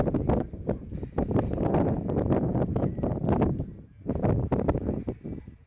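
Wind buffeting the microphone: a loud, gusting low rumble that rises and falls unevenly, dipping briefly about three and a half seconds in.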